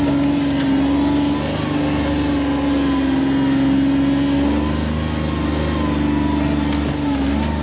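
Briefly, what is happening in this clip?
Kawasaki Mule Pro FXR side-by-side's three-cylinder engine running steadily as the machine drives along, its note holding mostly even.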